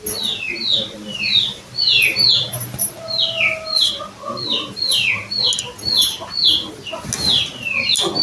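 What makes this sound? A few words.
bird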